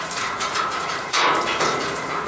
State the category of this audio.
Soundscapes > Urban